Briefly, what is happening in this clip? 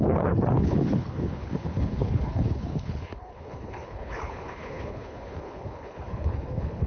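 Seawater washing in the shallows with wind on the microphone.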